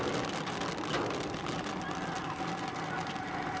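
Popcorn popping in a large steel kettle while it is stirred with a long paddle: a dense, steady crackle.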